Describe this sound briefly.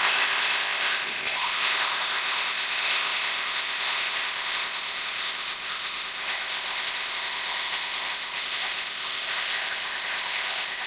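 Electric angle grinder with a composite grinding disc taking mill scale off steel square tubing: a steady whine over a gritty hiss.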